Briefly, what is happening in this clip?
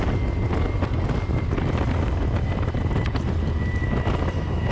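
Suzuki 15 hp outboard motor running hard, driving a small rigid inflatable dinghy up to top speed, with wind buffeting the microphone and water rushing past.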